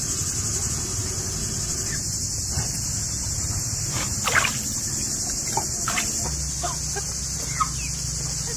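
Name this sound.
insects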